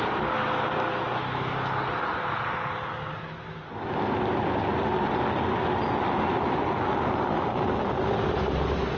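Mercedes-AMG GT R's V8 fading as the car drives off. Then a Mercedes-AMG SL63's 4.0-litre twin-turbo V8 runs steadily at low revs as the car rolls over cobblestones toward the microphone and passes close, its low sound growing near the end.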